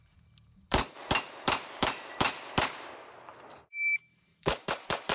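Beretta 92 Elite LTT 9mm pistol fired in two rapid strings: six shots about a third of a second apart starting about a second in, then a faster string of about five shots near the end. A short beep comes just before each string.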